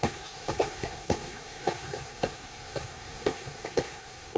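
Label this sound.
clicks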